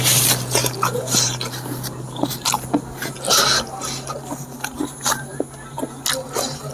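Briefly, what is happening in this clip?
Close-up chewing and mouth sounds from eating goat-head curry: irregular wet clicks and small crunches, over a faint steady low hum.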